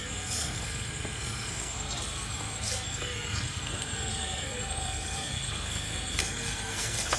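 Radio-controlled hydraulic excavator's pump motor whining as the machine digs and slews, its pitch dipping and rising with the load on the arm. Near the end the whine steps up louder and higher.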